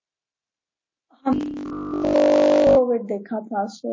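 Video-call audio: over a second of dead silence, then a harsh, steady buzzing tone for about a second and a half, the loudest sound here, cut off as a person starts talking.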